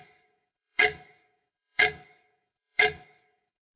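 Clock ticking: five sharp, evenly spaced ticks, one each second.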